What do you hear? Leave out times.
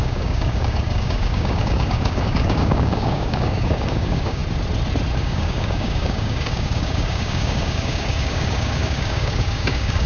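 Harley-Davidson V-twin engine running steadily while riding, mixed with heavy wind buffeting on the handlebar-mounted action camera's microphone.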